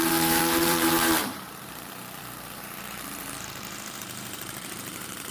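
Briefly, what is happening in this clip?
Two OS Max FS40 Surpass four-stroke glow engines on a twin-engine RC model running at high throttle with a steady pitch.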